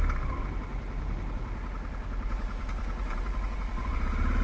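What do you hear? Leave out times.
Motorcycle engine running as the bike rides along a road.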